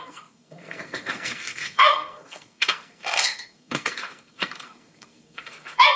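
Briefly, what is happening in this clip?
A pug barking for its dinner: a dozen or so short, sharp barks, several in quick pairs.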